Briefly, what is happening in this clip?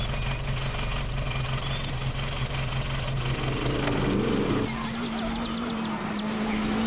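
Rally car engines revving hard as the cars pass on gravel, the pitch climbing and dropping again and again with each gear change.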